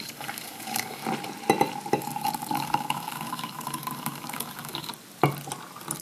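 Water poured from a glass jug into a small glass French press onto ground coffee: a faint trickling pour with a thin tone that rises slightly in pitch over a few seconds. There are a few light glass knocks along the way.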